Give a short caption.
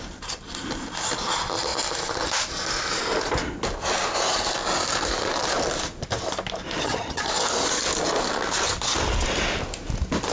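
Statue box being cut open with a knife and its packaging pulled apart: scraping, tearing and crackling, with many sharp clicks and knocks.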